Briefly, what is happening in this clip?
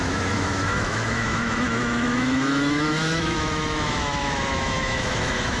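Rotax Max Evo 125cc two-stroke kart engine at race pace.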